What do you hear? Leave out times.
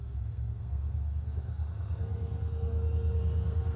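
A WDP4D diesel locomotive's EMD two-stroke V16 engine runs as it approaches and passes close by, hauling passenger coaches. Its low rumble mixes with wheel and rail noise.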